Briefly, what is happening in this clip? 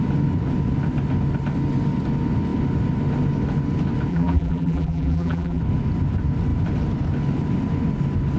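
Cabin noise of an Airbus A350-900 taxiing: a steady low rumble from its Rolls-Royce Trent XWB engines at taxi power and the rolling airframe.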